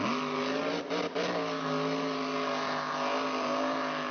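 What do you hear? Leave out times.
Mega truck engine at full throttle in a mud pit.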